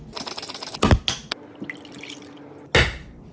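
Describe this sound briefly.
Kitchen food-prep handling sounds: scattered light clicks and taps.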